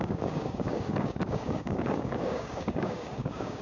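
Passenger train running along the track: a steady rumble with irregular clatter of wheels on rails, heard from inside the carriage.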